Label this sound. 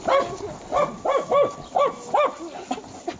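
dog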